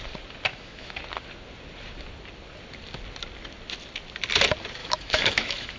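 Footsteps through dry forest undergrowth: scattered crackles and snaps of twigs and leaf litter underfoot, thickest about four and a half seconds in.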